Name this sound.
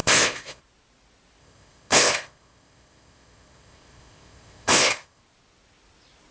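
air pistol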